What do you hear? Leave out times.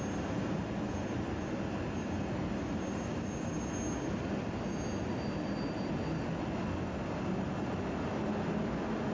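EP08 electric locomotive hauling a passenger train moving off and passing slowly along an underground platform.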